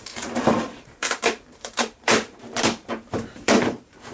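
3D-printed PLA mold sections being pried apart and pulled off a fiberglass boat hull: a run of sharp, irregular cracks and plastic clacks as the mold releases from the cured hull.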